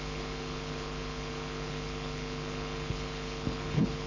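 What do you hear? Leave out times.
Steady electrical mains hum through the microphone and PA system.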